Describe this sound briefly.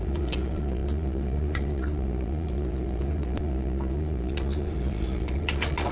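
A steady low hum that starts suddenly, with scattered light clicks and crinkles of a plastic water bottle being handled and drunk from.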